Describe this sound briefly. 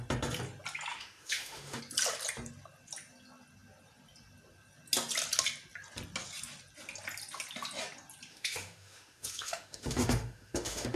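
Boiled pineapple chunks and their cooking liquid being scooped from a pot and tipped into a glass blender jar: irregular wet splashes and sloshes, with a few sharp knocks.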